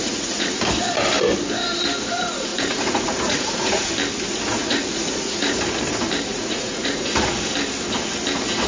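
Turkey burgers and meatballs sizzling steadily in a skillet. About one and a half seconds in, the pan's glass lid is set down with two sharp clanks, the loudest sounds here. Afterwards there are lighter scrapes and taps of a spatula in the pan.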